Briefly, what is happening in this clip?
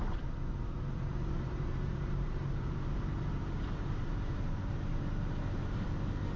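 Audi S6 Avant's 4.2-litre V8 at full throttle, heard inside the cabin, its note climbing steadily.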